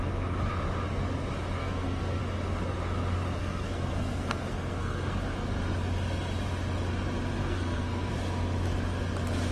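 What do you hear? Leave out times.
Steady low engine drone from a large container ship and its harbour tug moving past close by, over a haze of water and wind noise.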